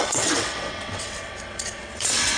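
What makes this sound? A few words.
paint scraping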